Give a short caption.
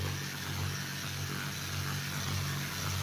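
Milwaukee electric polisher running steadily, its round pad spinning wet against a stone vanity top: a constant motor hum under a hissing swish. This is polishing out a scratch at 800 grit.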